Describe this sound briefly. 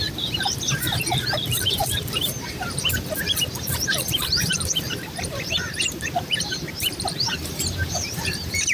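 Francolin chicks peeping: faint, scattered short high chirps that keep coming throughout, over a low steady rumble.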